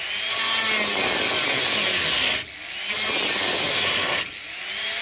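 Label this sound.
angle grinder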